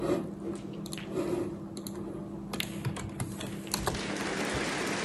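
Scattered sharp clicks, a few at a time. Just after three and a half seconds in, a steady hiss comes in and cuts off suddenly.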